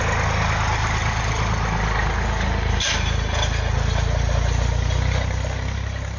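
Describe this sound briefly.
Massey Ferguson 255 tractor's four-cylinder diesel engine running hard under load as it pulls a set of field rollers.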